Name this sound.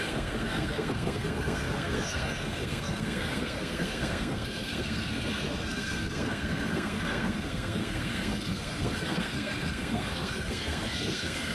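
steam train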